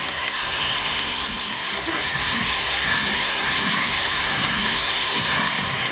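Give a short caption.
Electric hand mixer running at high speed, its beaters whipping eggs and sugar to a thick, pale foam: a steady motor whine over a whirring hiss, with a few light clicks.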